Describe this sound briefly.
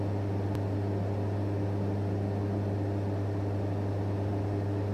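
Cockpit drone of a Beechcraft Super King Air 350's twin Pratt & Whitney PT6A turboprops during descent: a loud, steady low propeller hum with airflow rush, unchanging throughout.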